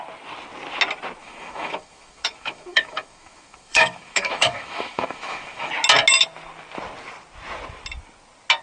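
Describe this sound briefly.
Steel hand tools clinking and clicking on the snowmobile ski's mounting bolt and nut as the nut is fitted and turned with a wrench.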